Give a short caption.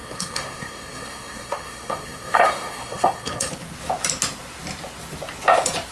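Metal bar clamp being positioned and tightened across a glued-up drawer box: scattered light clicks and taps, about eight in all, as the sliding jaw and handle are worked.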